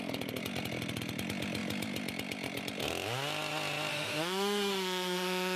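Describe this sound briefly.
Chainsaw running at full throttle while making the felling back cut through a thick spruce trunk.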